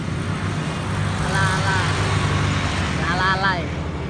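A steady low motor hum under an even outdoor noise haze, with people's voices calling out twice, about one and a half and three and a half seconds in.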